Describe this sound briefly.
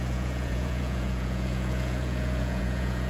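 Off-road 4x4's engine running and revving, its pitch shifting up and down, with four abrupt breaks where the sound cuts off and resumes.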